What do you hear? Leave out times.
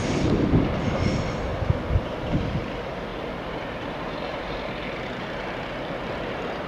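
A moderate, even rumble of distant trains moving around the station.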